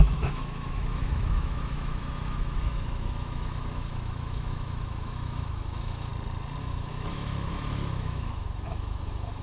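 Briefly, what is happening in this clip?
Motorcycle riding on a gravel road: a steady low engine rumble mixed with wind noise.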